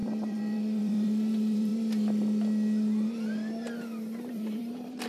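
Komatsu PC200 hydraulic excavator's diesel engine running steadily under working load, with a short whine rising and falling near the middle. A few metallic knocks and clanks from the arm and bucket, the loudest one near the end.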